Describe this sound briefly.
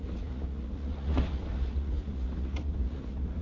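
Mercedes-Benz G500 4x4²'s twin-turbo V8 running low and steady, heard from inside the cabin as the truck crawls over rock, with a few sharp knocks from the body.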